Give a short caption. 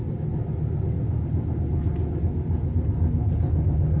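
Lastochka (Siemens Desiro RUS) electric train running, heard from inside the passenger car as a steady low rumble.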